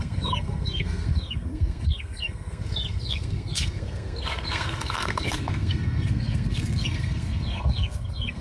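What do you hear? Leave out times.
Poultry calling: a steady run of short, falling peeps like those of chicks or ducklings, with a few louder clucking calls. A few sharp clicks and a low steady rumble sit under it.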